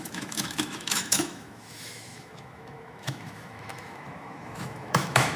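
Small clicks and taps of a thin pry tool being worked into the corner of a laptop's bottom cover, then a couple of sharp clicks near the end as the cover's edge starts to come free.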